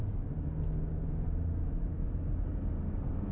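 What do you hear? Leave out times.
Road noise inside a car's cabin while driving at highway speed: a steady low rumble of tyres and engine.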